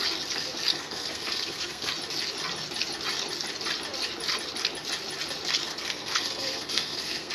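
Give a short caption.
Milk squirting by hand from a cow's teats into a steel bucket partly full of milk: short hissing streams in a quick, even rhythm, one stroke after another.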